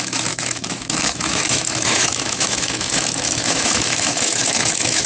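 Crumpled white tissue paper being gently uncrumpled by hand: continuous crinkling made of many small crackles.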